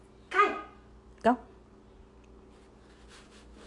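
Dog barking twice: one call about half a second in that drops in pitch, then a short, sharp bark about one and a half seconds in.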